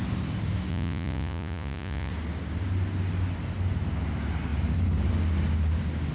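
Street traffic: passing car engines make a low, steady rumble that swells in the middle and later part.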